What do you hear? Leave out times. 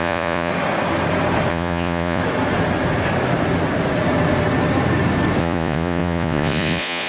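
TRA DR3100 diesel multiple unit rolling slowly past as it pulls into the station.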